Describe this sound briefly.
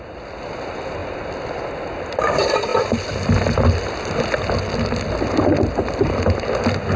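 Wheat-flour dough sizzling in hot oil in a frying pan over a wood fire, with scattered crackles.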